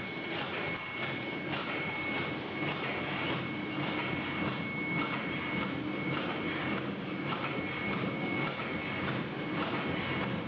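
LTRG-160 automatic soft-tube filling and sealing machine running at speed: a steady mechanical clatter that beats about twice a second as the tube holders index through the stations, over a steady high-pitched whine.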